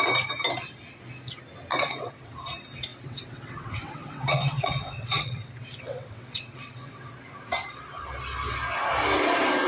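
Spoons and forks clinking against ceramic noodle bowls while eating, in scattered sharp clinks. Near the end a rustling noise swells as a plastic water bottle is handled.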